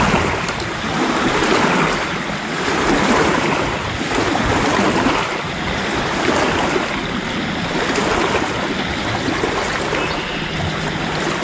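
Fast-flowing current rushing and splashing past a boat's hull, with a steady wash that swells and eases every second or two.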